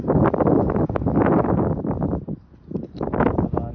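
Wind buffeting the phone's microphone: a loud, rough rumble with many small crackles, easing briefly about two and a half seconds in before picking up again.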